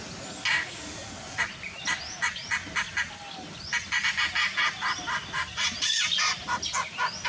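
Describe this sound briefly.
Indian roller calling in short harsh notes.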